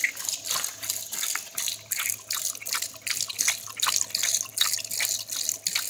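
A dog licking and lapping water that drips from a garden hose nozzle: irregular wet clicks and drips, several a second.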